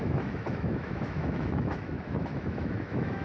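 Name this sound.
train horn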